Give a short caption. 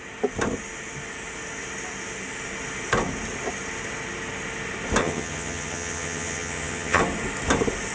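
Steam hissing steadily from a standing steam locomotive.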